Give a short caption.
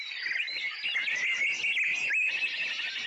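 Many small birds chirping and twittering together in a dense, continuous chorus, with a row of quick repeated high pips running above it.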